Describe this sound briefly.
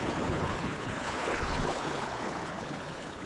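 Small waves washing against a rocky shore, with wind buffeting the microphone.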